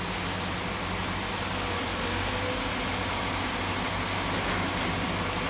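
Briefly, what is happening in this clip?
Truck-mounted mobile crane's diesel engine running under load while hoisting a gantry crane girder.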